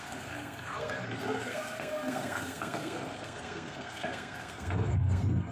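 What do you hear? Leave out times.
Onion, tomato and green chillies frying in oil in an open pressure-cooker pot, with a wooden spatula stirring and scraping them against the pot.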